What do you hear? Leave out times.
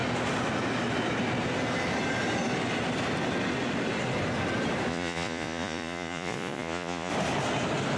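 Double-stack intermodal container well cars rolling past close by: steel wheels on the rails making a loud, steady rumble with clickety-clack over the rail joints, and faint high wheel squeals now and then.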